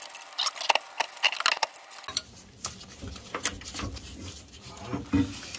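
Repeated light metallic clinks and clatters of hand tools and loose parts being picked up, handled and set down.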